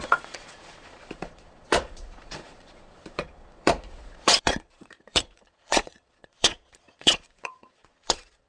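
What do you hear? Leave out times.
Small hatchet splitting kindling on a wooden chopping block.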